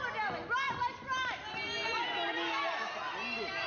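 Several spectators' voices shouting over one another at ringside, high and excited, with no single clear word.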